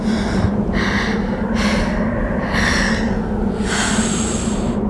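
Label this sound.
breathing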